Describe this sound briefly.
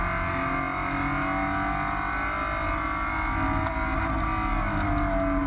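Porsche 944 race car's 2.5-litre four-cylinder engine running hard, heard from inside the stripped, caged cabin. Its pitch rises and falls with the throttle and gear changes.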